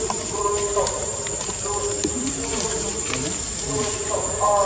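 A steady, high-pitched drone of insects, with a few sharp clicks and rustles from a monkey moving through leafy undergrowth.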